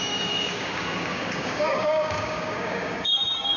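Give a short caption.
Basketball being bounced on the wooden court, with sneakers squeaking on the floor as play goes on.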